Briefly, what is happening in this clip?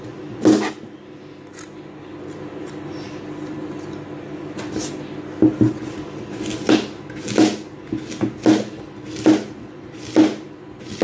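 Kitchen knife working on unripe green plantain on a plastic cutting board.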